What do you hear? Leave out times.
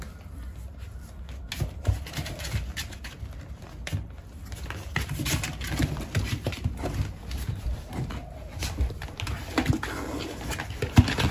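Young chocolate Labrador puppies.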